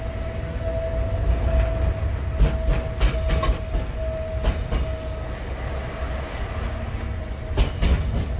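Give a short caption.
Siemens Desiro BR642 diesel railcar pulling away and slowly accelerating, heard from the driver's cab: a low engine rumble growing louder.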